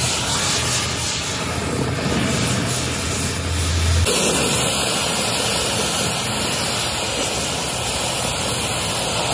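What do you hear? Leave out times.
Oxy-fuel cutting torch hissing steadily as its flame and cutting-oxygen jet burn through mild steel sheet along a circular cut. The hiss shifts in tone abruptly a few times.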